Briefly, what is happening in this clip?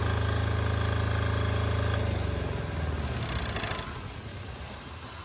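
Izuki SDG8500SE diesel generator in its enclosed silent-type canopy, running at a steady speed.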